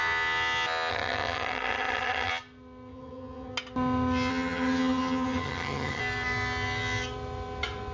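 Jointer running with a steady, pitched machine whine as solid oak boards are fed across its cutterhead. The sound drops away about two and a half seconds in and comes back loud a second or so later.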